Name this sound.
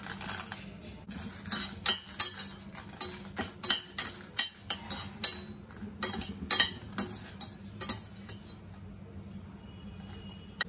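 spoon and pan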